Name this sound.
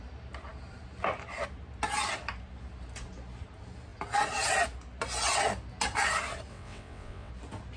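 scraping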